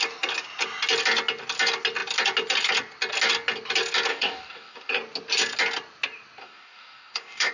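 Ratchet wrench clicking rapidly as the rear brake caliper bolts are run in snug by hand. The clicking thins out about four seconds in, with a few short runs near the end.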